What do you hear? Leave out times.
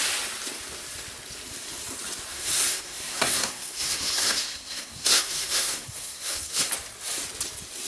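Snow shovels and push scoops scraping and shoving deep snow across a roof, with snow sliding and pouring over the eaves.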